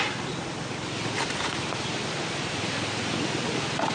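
Steady outdoor background hiss, with a few short, sharp chirps scattered through it and a quick cluster of them near the end.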